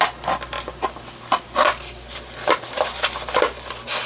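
3D-printed PLA cowl pieces knocking and clicking as the cowl is pulled on over the head and its magnetized back piece is pressed into place: a string of sharp, irregularly spaced clicks.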